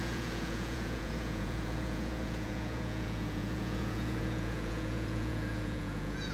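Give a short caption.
Vehicle engine running steadily while driving along: an even, deep drone with a steady hum above it.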